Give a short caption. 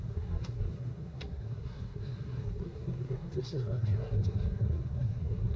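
Car cabin noise while driving: a steady low rumble of engine and tyres on the road, with a few faint clicks.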